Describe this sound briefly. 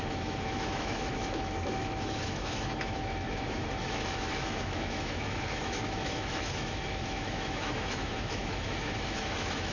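Diesel locomotive running steadily at low speed. There is a low engine drone with a steady high whine above it, and the wheels roll over the jointed track with faint clicks.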